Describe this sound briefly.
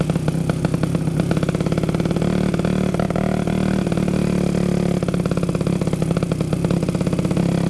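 Small carburetted motorcycle, its exhaust modified to make it sound like a helicopter, running steadily under way as it is ridden: a loud, rapid pulsing beat that rises and falls slightly with the throttle.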